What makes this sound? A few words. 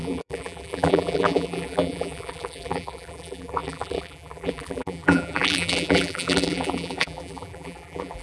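boiling water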